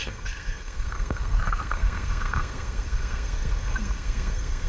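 Wind rumbling on the microphone over the wash of small waves around a kayak, with a single sharp click about a second in from the angler handling his catch.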